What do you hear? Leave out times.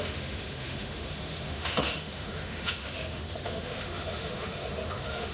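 Blended chili spice paste sizzling as it is sautéed in a wok, stirred with a spatula that scrapes and knocks against the pan now and then. A steady low rumble runs underneath.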